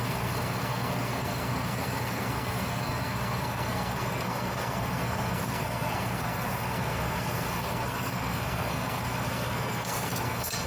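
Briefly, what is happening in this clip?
Atlas metal lathe running steadily, its motor and drive giving a constant hum.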